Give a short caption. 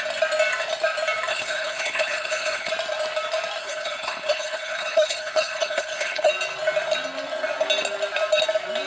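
Many cowbells on a herd of cattle clanking together without pause as the animals walk past.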